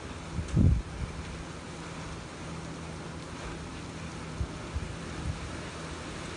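Heavy rain falling steadily on a flooded street and parked cars, with the low running of cars driving slowly through the standing water. There is a brief low thump about a second in.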